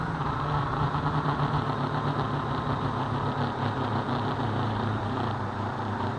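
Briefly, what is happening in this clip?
Syma X8 quadcopter's four motors and propellers running in flight, heard from the action camera bolted to the frame: a steady whine over a low hum.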